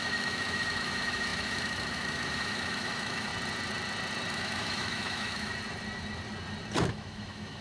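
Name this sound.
bus engine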